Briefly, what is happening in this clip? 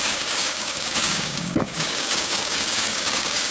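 Plastic bubble wrap crinkling and crackling as it is pulled open by hand.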